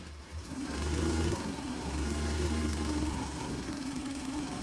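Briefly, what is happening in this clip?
Peterbilt 320 front-loader garbage truck's natural-gas engine revving up and down to drive the hydraulics as the forks lift a dumpster up over the cab, its pitch rising and falling repeatedly.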